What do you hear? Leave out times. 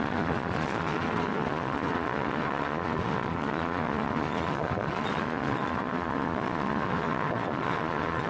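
Steady road and tyre noise heard inside a car cruising on a concrete freeway, with a few sharp clicks.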